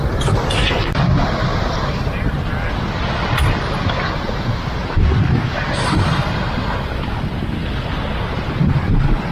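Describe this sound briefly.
Wind rumbling on the microphone at the water's edge.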